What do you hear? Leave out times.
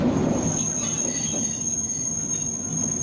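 Hankai Tramway streetcar running, heard from inside the car: steady wheel and motor rumble with clicks over rail joints.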